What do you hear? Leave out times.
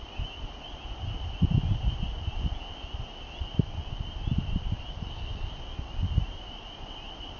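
Chorus of many frogs calling together in a spring marsh, a steady high-pitched shrill of overlapping calls. Wind buffets the microphone with low rumbles.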